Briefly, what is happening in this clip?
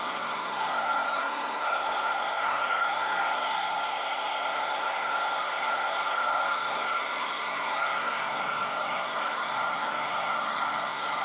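Portable electric air compressor running with a steady, loud machine hum that starts and cuts off abruptly.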